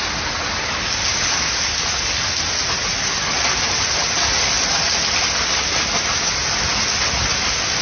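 Heavy wind-driven rain pouring down in a severe thunderstorm, a steady dense hiss that grows a little louder about half a second in.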